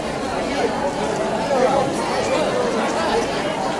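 Crowd chatter: many voices of a seated crowd of students talking at once, overlapping into a steady babble.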